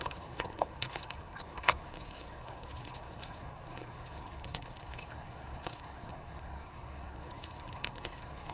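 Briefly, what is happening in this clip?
Light clicks and taps of laptop parts being handled: the mainboard set into the plastic chassis and its ribbon cables and connectors fitted.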